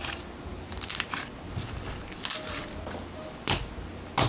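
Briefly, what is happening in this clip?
Hands squishing, stretching and poking a thin, slightly tacky clear slime.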